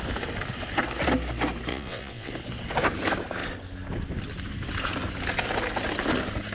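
Mountain bike riding down a dirt and stone forest singletrack: tyres rolling over the ground, with frequent knocks and rattles from the bike over bumps. Wind buffets the chest-mounted action camera's microphone.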